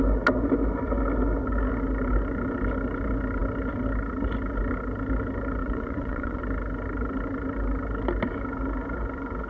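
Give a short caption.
Bicycle rolling along a paved path, heard from a camera mounted on the bike: a steady tyre hum over a low wind rumble.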